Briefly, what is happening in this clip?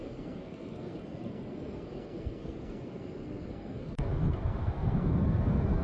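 Wind buffeting the microphone: a rough, uneven low rumble over a steady hiss.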